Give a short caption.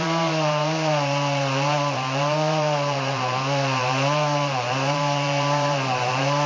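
Two-stroke chainsaw running at cutting speed through oak limbs.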